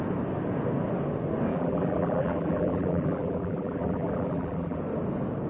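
Steady low rumbling background noise with no distinct calls or knocks, heaviest in the low range and dying away in the upper range.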